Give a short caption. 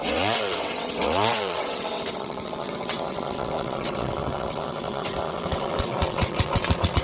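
Petrol pole saw pruning eucalyptus branches.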